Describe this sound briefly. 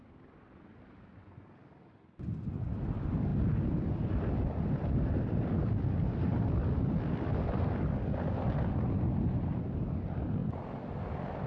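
Several military helicopters running close by, including UH-1Y Venoms and a CH-53E Super Stallion: a dense, steady din of rotors and turbine engines.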